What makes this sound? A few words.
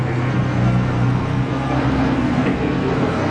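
car engine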